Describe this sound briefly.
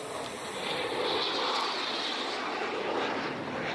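A pair of F/A-18 jets making a low pass overhead.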